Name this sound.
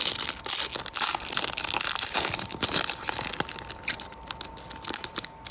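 card pack wrapper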